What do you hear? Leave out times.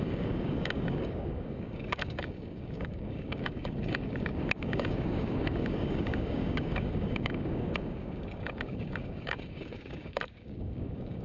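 Mountain bike descending a rough dirt and gravel trail at speed: wind buffeting the microphone with the rush of tyres over dirt, swelling and easing with speed. Sharp clicks and knocks from the bike rattling over bumps and rocks now and then.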